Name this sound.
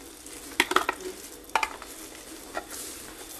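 spatula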